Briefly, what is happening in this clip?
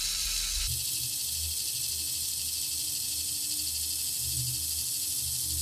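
Lego Technic parts clicked into place by hand.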